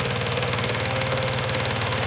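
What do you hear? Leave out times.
Half-scale Caterpillar 2U crawler's engine running steadily.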